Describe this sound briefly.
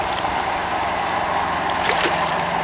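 Loch water lapping and gurgling against a dock.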